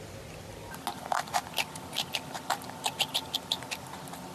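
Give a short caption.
A person chewing crisp black-sesame whole-wheat protein snack sticks: runs of sharp, crackly crunches.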